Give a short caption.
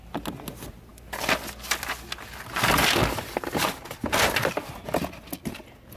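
Scattered light clicks and taps.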